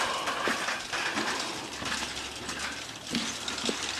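Footsteps on the wooden slats of a suspension footbridge, the boards knocking and rattling underfoot, with a few sharper knocks over a steady high hiss.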